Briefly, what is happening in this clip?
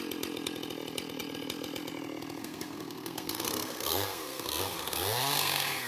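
Stihl MS 661 two-stroke chainsaw ripping lengthwise through a log to cut boards.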